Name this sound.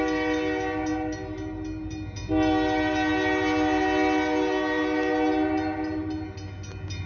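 train horn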